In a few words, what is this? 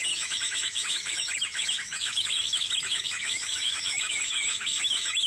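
birds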